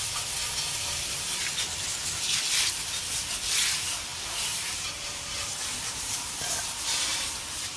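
Garden hose spray jetting onto an alloy wheel and tyre, a steady hiss of water spattering as the cleaner is rinsed off. A sharp click near the end.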